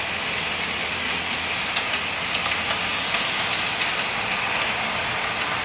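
HO scale model train rolling along the layout's track: a faint, steady hiss with scattered light clicks of the wheels on the rails.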